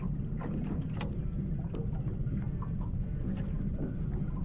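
A small fishing boat's motor running steadily as a low drone, with a few light ticks as a spinning reel is wound in.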